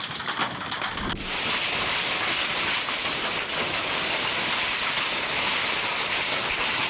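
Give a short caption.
Heavy hailstorm downpour: a dense, steady hiss of rain and hail falling on open ground.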